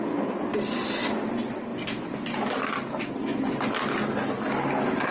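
A spoon stirring and scraping in a cooking pot with irregular knocks against the metal, as the yoghurt, gram-flour and water batter for kadhi is poured in over the fried onions.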